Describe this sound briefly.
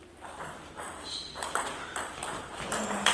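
Table tennis rally.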